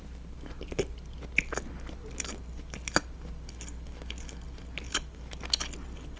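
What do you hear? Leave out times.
Close-miked chewing of a chocolate-coated fondant chocolat cake: a steady run of moist mouth clicks and smacks, with the odd sharper bite.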